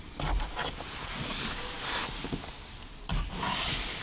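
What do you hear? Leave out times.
Rustling of bedding and clothes, with several dull knocks and thumps, as someone moves about inside a parked car.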